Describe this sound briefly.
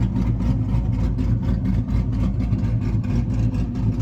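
Pontiac G8 engine idling steadily with a choppy idle.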